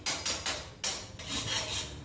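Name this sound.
charcoal grill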